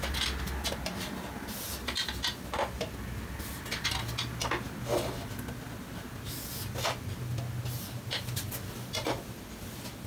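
Marker and plastic ruler on a whiteboard: faint, irregular short scrapes as the marker draws straight lines along the ruler, and light taps as the ruler is set against the board.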